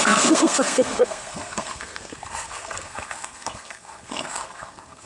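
A black Labrador retriever splashes into a pond, with a quick run of short, excited dog yips in the first second or so. After that only faint water sounds are heard as it swims out.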